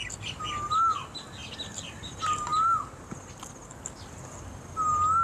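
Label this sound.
bird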